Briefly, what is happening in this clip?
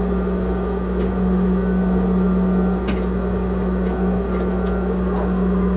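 Sewing machine running steadily as it stitches, with a few sharp clicks here and there.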